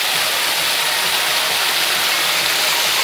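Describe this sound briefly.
Water splashing steadily in an outdoor fountain, an even rushing hiss with no breaks.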